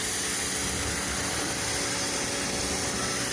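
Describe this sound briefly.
A pressure washer running with its water jet spraying, a steady motor hum under the hiss of the jet as the snow foam is rinsed off a car.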